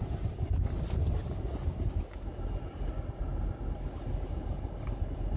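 Low, steady road and engine rumble inside a moving Honda minivan's cabin, with a couple of dull knocks about half a second in.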